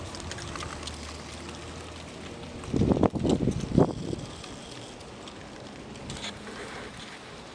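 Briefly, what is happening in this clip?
Wind blowing across the camera's microphone on a windy day, over a steady background of street traffic.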